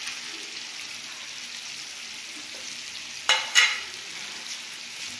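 Chicken pieces frying in hot oil in a karahi, a steady sizzle, with two short sharp knocks about three seconds in.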